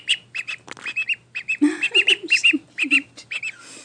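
Runner duckling peeping: many short, high peeps in quick succession.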